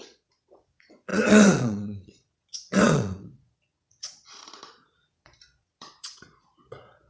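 Two loud, rough throat sounds from a man, about a second and a half apart, each falling in pitch. They are followed by softer sips, swallows and small clicks as he drinks from a soda can.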